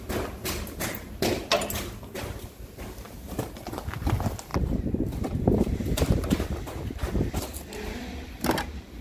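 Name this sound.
hammer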